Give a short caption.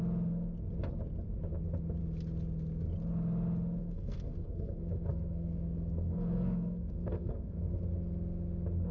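Supercharged 6.2-litre HEMI V8 of a Jeep Grand Cherokee Trackhawk with a GtHaus Meisterschaft exhaust, heard from inside the cabin.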